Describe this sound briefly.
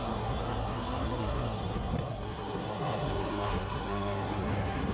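Motor scooter engine running at a steady cruise while being ridden, with strong wind rushing over the microphone.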